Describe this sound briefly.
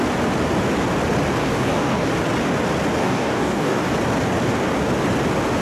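Whitewater rapids on a large mountain river: a loud, steady rush of churning water.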